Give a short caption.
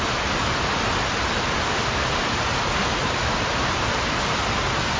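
Steady rush of flowing stream water.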